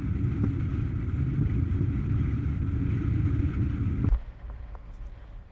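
Wind buffeting the microphone and water rushing past as a windsurf foil board rides at speed, a steady low rumble with a hiss above it. About four seconds in it cuts off sharply with a click to a much quieter stretch with a few light taps.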